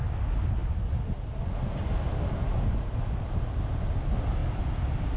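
Sea surf breaking and washing up a sandy beach, with heavy wind buffeting the microphone as a steady low rumble.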